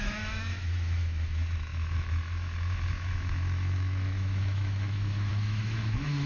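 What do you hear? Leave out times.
TM KZ10B 125 cc two-stroke shifter kart engine running at low revs.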